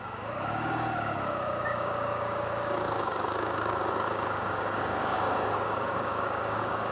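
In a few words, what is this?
motorcycle engine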